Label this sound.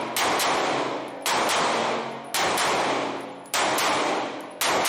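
pistol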